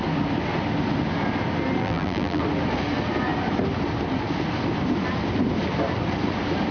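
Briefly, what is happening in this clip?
Steady running noise heard inside a 12-series passenger coach at speed: wheels rumbling on the track under the constant drone of the Suhafu 12's underfloor diesel generator engine.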